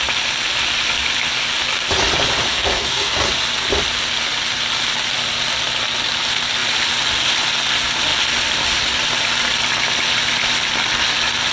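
Teriyaki-marinated tuna steaks searing in hot olive oil in a nonstick frying pan, sizzling steadily while only the outside is seared. A few short knocks in the pan about one and a half to three and a half seconds in.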